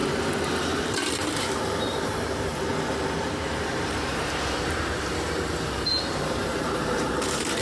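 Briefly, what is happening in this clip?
Chicken rolls deep-frying in a large iron kadai of hot oil, sizzling and bubbling steadily.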